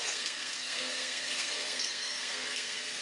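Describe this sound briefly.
Kinetic sculpture of bicycle frames and wheels running: a steady mechanical whirring and rasping with a low hum and faint ticking.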